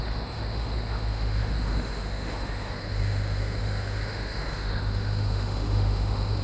Xiaopingding, Tamsui Dist., New Taipei City - Frog and Birds
Next to the pool, Frog calls, Insect sounds, Birds singing, Binaural recordings, Sony PCM D50 + Soundman OKM II